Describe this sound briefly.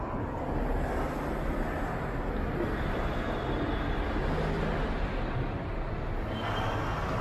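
Road traffic noise from vehicles running and moving along the airport curb, steady throughout.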